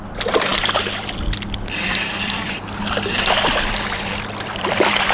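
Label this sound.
fish splash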